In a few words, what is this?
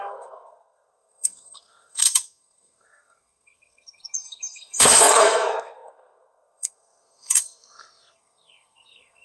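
revolver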